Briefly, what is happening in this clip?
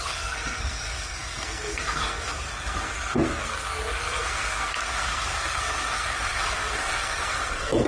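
Chicken pieces and potatoes in masala sizzling in a stainless-steel saucepan as a wooden spatula stirs them.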